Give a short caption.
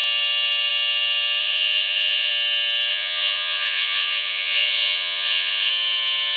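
A vintage Honeywell ionization smoke detector's alarm going off, set off by smoke from a lit match.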